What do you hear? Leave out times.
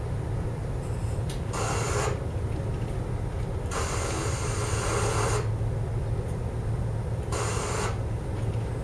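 Steady low rumble of a supply vessel's engines holding station beside an offshore platform. Three bursts of hiss come over it.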